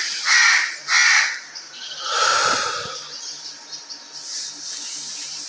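A bird giving three short, harsh calls in quick succession, about two-thirds of a second apart, followed about a second later by a softer, longer sound.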